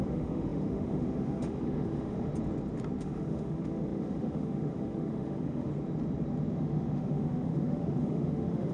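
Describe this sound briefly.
Airbus A319 engines heard from inside the cabin: a steady hum while lined up on the runway.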